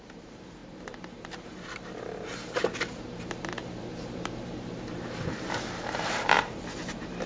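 Paper rustling and scraping as a hand slides over and handles the pages of a large hardcover picture book, in short scattered scrapes with a louder rustle near the end.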